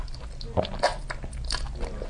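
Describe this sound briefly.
Close-miked chewing and biting of shrimp and spicy noodles: a steady run of small wet mouth clicks and crunches, louder now and then.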